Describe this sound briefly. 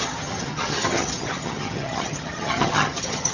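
Akbash and Kangal shepherd dogs play-fighting: irregular scuffles with short whimpers and panting.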